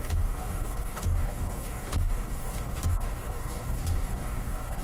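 Trading cards being flipped one by one in the hand, a soft click with a low thud about once a second as each card is moved to the back of the pack.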